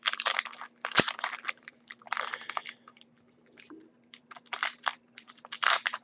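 Foil wrapper of a Crown Royal trading card pack being torn open and peeled apart by hand, crinkling and crackling in irregular bursts, with one sharp click about a second in.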